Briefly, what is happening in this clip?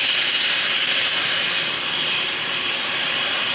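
Airbus H135 (EC135) twin-turbine helicopter running on the ground with its rotor turning: a steady, loud high turbine whine mixed with rotor wash, gently swelling and easing.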